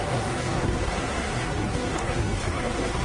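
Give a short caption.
Honda 250 outboard running steadily as the boat travels at speed, with a constant whine, and strong wind buffeting the microphone.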